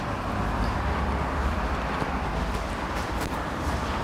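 Steady background noise with a low hum, with a brief click about three and a half seconds in.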